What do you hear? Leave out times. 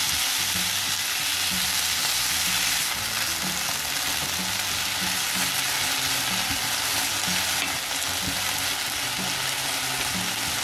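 Vegetables sizzling in oil in a frying pan as a wooden spoon stirs them.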